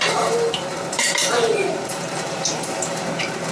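Clear plastic filter cartridge knocking and clicking in the hands as a foam insert is worked into it, with scattered light taps and a couple of short squeaks.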